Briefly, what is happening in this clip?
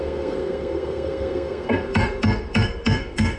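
Chipping hammer knocking slag off a freshly laid stick-electrode weld bead on steel.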